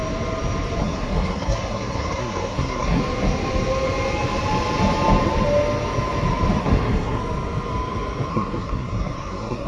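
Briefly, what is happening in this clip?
Trenitalia Pop ETR104 electric multiple unit pulling out of the station.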